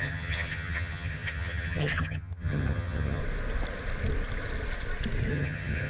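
River water splashing and lapping around a camera held at the water's surface, over the steady rush of a fast-flowing river. There is a louder splash about two seconds in, then a sudden brief break.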